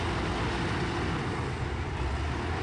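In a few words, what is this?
diesel engine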